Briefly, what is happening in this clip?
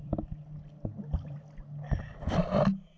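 Swimming-pool water splashing and sloshing right against a waterproof action camera, in a string of short splashes.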